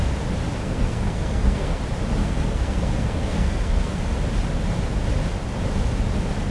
Gdańsk, Poland, at the old watermill
some waterfall at the old watermill
14 August, 11:40